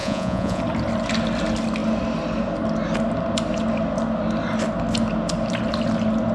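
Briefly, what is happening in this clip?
Hands squishing and mixing chopped cooked head meat and pork rind in broth in a plastic bowl, with wet sloshing and many small clicks.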